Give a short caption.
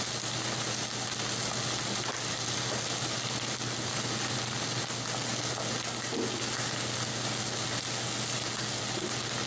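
Raw ground pork sausage sizzling steadily in a hot skillet, a continuous frying hiss with a few small pops.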